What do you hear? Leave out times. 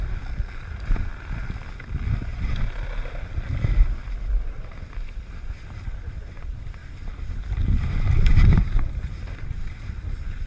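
Skis sliding and scraping over packed snow, with wind rumbling on the microphone; two louder surges.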